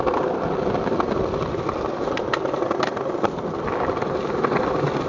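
Skateboard wheels rolling steadily over paving stones, a continuous rumbling hiss broken by scattered sharp clicks.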